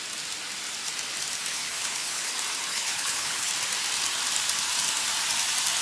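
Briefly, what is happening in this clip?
N-gauge model trains running on the layout: a steady hissing whir of wheels on track with a faint motor whine.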